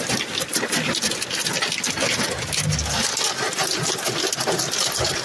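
Hail and rain hitting the car's roof and windows, heard from inside the car: a dense, rapid patter of small hits.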